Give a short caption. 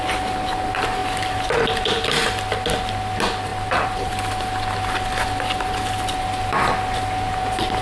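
Handling of a small cardboard box and plastic-bagged accessories.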